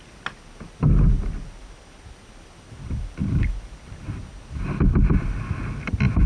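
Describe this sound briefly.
Kayak being paddled: paddle blades dipping and splashing in the water, with dull thumps carried through the kayak's hull, coming in irregular bursts.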